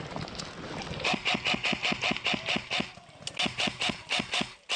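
Airsoft rifle firing two full-auto bursts, about seven shots a second, with a short pause between them; a faint rustling hiss comes before the first burst.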